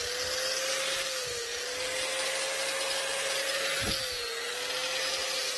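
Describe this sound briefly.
Electric angle grinder with a sanding disc sanding a hardwood axe handle. The motor's whine keeps dipping and recovering as the disc is pressed into the wood, over a steady hiss of abrasion.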